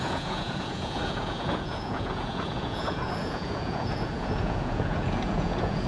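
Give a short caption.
Geared steam locomotive working steam as it approaches and passes, growing louder.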